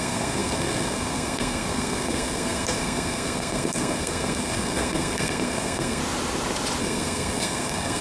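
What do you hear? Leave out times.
Scattered small plastic clicks and taps as watercolour paint tubes, their screw caps and a plastic palette are handled.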